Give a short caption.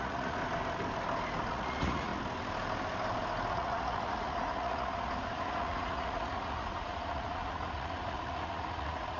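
John Deere tractor's diesel engine running steadily.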